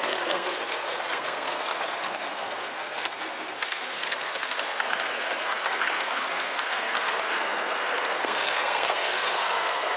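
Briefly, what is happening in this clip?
Garden-railway model train running past on its track, with a steady clatter of wheels on the rails.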